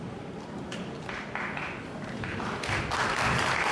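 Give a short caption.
Audience applauding.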